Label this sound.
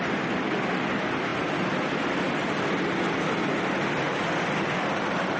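model train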